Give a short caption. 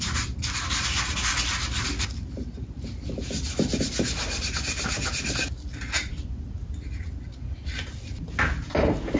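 Gloved hands and a pad rubbing and buffing oil into a carved wooden spoon, the finishing coat.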